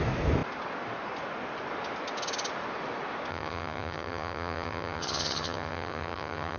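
Open riverside ambience: a steady, even hiss of wind and water. A low rumble fills the first half-second, then cuts off. Twice, a short burst of rapid high chirping.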